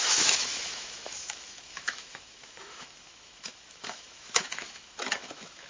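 A paper sheet rustling as it is moved and set down, followed by scattered light taps and clicks of items being handled.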